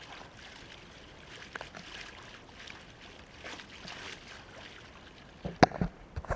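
Water rushing and splashing along the bow of a Trinka 12 sailing dinghy under way, a steady hiss, with several sharp knocks near the end.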